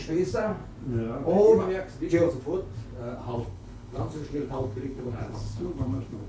Alt-Urfahr, Linz, Österreich - sonnenstein-buffet
sonnenstein-buffet, linz-urfahr
Linz, Austria, 2 January 2015, ~22:00